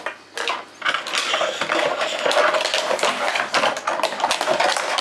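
Clear plastic packaging bag crinkling as it is handled, a dense crackle that turns continuous about a second in.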